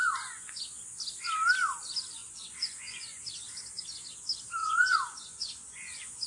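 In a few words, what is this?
koel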